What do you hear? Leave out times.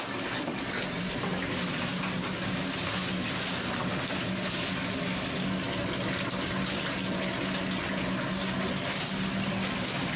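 Steady kitchen noise: a constant mechanical hum under running or bubbling water, with scattered clinks and knocks.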